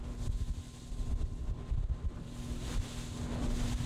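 Fishing boat's outboard motor running steadily under way, with heavy wind buffeting the microphone.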